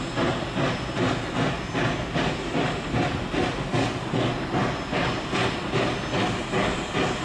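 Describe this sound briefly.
Canadian Pacific 3716, a 2-8-0 steam locomotive, pulling a train: a steady, even rhythm of exhaust chuffs.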